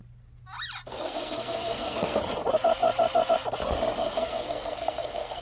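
Small electric motor of a battery-powered Zhu Zhu Aquarium toy fish whirring as it drives itself along on its plastic surfboard. It stops for about a second near the start, starts again, and has a stretch of rapid rattling pulses, about seven a second, midway before dropping away near the end.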